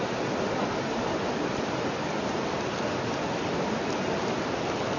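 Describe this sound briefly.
Small fire of dry twigs burning.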